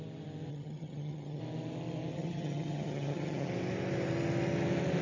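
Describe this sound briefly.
Motor vehicle engine running at speed, its note holding a nearly steady pitch while it grows steadily louder, as if approaching fast.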